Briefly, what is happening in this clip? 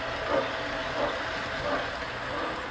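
O gauge model trains running on three-rail track.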